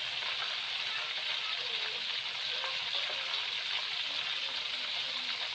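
Thin slices of angleng banana deep-frying in hot oil in a wok: a steady sizzle with small scattered crackles. This is the sound of water still cooking out of the chips. It is meant to die away once they are dry and crisp.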